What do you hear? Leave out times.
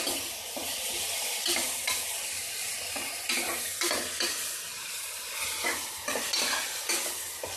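Chopped tomatoes sizzling in hot oil with onions and green chillies in a pressure cooker, being stirred with a spatula that clicks and scrapes against the metal pot.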